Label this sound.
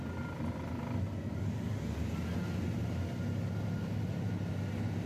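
truck engine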